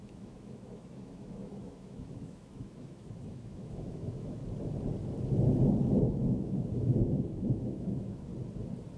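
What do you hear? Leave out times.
Rolling thunder.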